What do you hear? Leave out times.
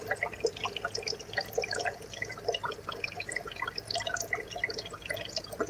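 Aquarium water trickling steadily, with a dense patter of small drips.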